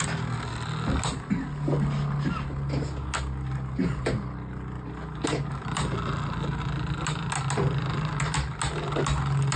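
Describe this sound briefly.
Two Beyblade Burst Wyvron spinning tops battling in a plastic stadium: a steady whirring hum from the spinning tops, with irregular sharp clacks each time they collide.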